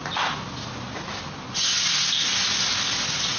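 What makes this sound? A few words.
frying food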